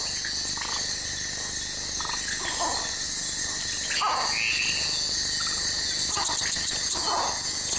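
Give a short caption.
Amazon rainforest ambience: a steady high insect drone.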